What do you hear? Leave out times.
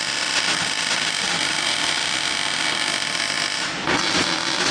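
MIG welding arc on steel crackling and hissing in runs.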